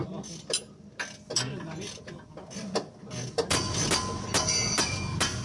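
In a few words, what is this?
hammer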